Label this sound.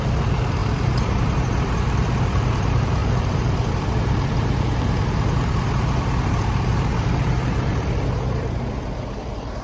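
diesel engine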